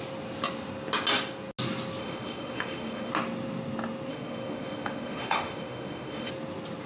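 Kitchen knife cutting a soft barfi in a metal tray, the blade clicking and knocking against the tray's bottom and sides with scattered sharp taps, the loudest about half a second in. A faint steady hum runs underneath.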